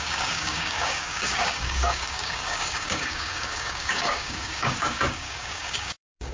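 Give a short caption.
Stuffed bitter gourds sizzling in a nonstick pan of thick masala gravy while a slotted metal spoon stirs them, clicking and scraping against the pan.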